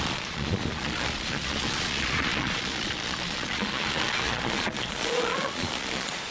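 Mountain bike ridden fast down a dirt bike-park trail: wind buffeting the microphone, with the bike and tyres rattling and knocking over rough ground and a sharper knock about five seconds in.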